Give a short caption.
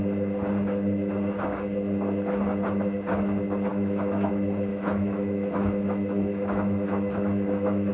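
Hoover Dynamic A59 front-loading washing machine on its 60 °C wash: the drum motor hums steadily while wet laundry tumbles in the drum with many irregular knocks.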